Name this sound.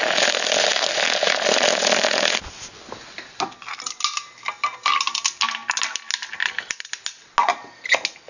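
milk frother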